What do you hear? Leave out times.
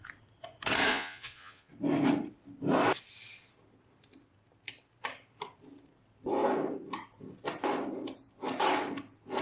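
Small magnet balls clicking and clacking as they are handled: they snap onto one another and are pressed and slid into flat slabs by hand. The clicks come in quick, irregular runs, some blurring into short rattles, with a couple of brief lulls.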